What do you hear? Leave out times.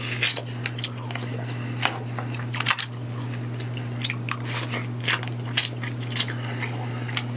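Eating sounds of a man taking steamed Manila clams from their shells: sucking the meat off the shell and chewing, with many sharp clicks of clam shells knocking together as he picks them from the pan. A steady low hum runs underneath.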